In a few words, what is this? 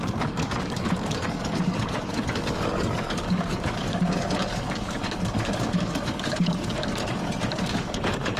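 water mill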